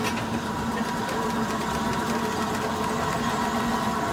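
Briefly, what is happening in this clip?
LNER A3 steam locomotive Flying Scotsman moving slowly at a platform.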